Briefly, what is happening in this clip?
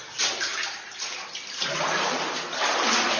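Feet wading through shallow water, splashing and sloshing.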